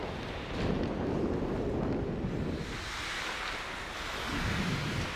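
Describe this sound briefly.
Wind buffeting the microphone of an action camera worn by a skater moving fast, a heavy low rumble.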